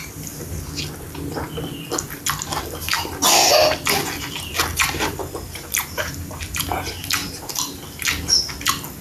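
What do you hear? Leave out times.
Close-up eating sounds from a person eating rice by hand.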